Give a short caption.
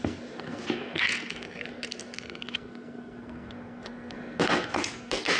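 Plastic wrap crinkling and cardboard rustling and rubbing as a sealed hockey card box is unwrapped and opened by hand. The sound comes in irregular bursts.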